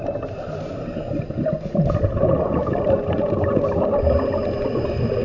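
Underwater sound picked up by a diver's camera: a muffled, churning rumble with short bursts of scuba exhaust bubbles. A steady hum comes in about halfway through.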